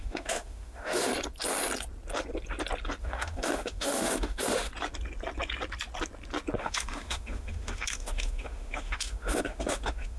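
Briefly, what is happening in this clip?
Close-miked eating of noodle soup: chewing, with noodles slurped in from chopsticks, heard as many short, irregular mouth noises.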